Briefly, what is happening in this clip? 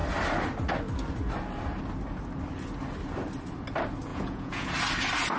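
Crisp fried taco shell crunching as it is bitten and chewed.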